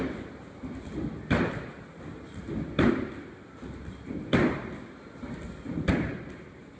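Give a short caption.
Repeated box jumps onto a wooden plyo box.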